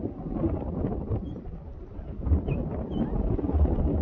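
Wind buffeting the phone's microphone: a loud, uneven low rumble that swells about two and a half seconds in and again near the end.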